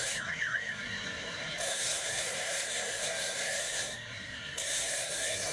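Steady workshop machine noise, a motor hum under a hiss, that changes abruptly a few times. A brief warbling, siren-like tone sounds about half a second in.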